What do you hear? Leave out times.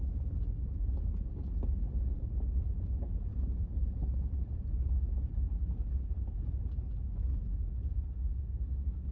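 Steady low rumble of a vehicle driving on a gravel road, heard from inside the cabin: engine and tyre noise.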